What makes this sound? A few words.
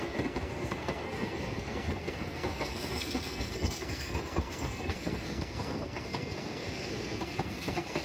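train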